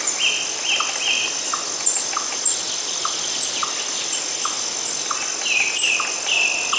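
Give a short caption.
Forest ambience.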